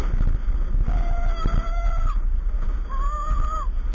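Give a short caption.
Strong wind buffeting the microphone throughout.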